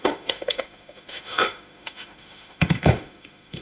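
A plastic ink pad case being handled, opened and set down on a desk: a string of clicks and taps. The sharpest click comes about one and a half seconds in, and a heavier knock about three seconds in.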